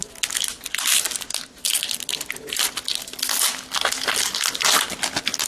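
A hockey card pack wrapper, Upper Deck Artifacts, being torn open and crinkled by hand: a quick, irregular run of sharp crackles.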